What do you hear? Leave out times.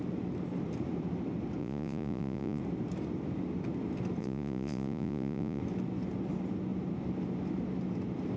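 Steady cabin noise of an Airbus A319 in flight, heard from a window seat over the wing: the rush of air past the fuselage and the running CFM56-5B5 turbofan.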